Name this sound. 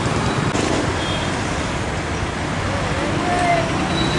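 traffic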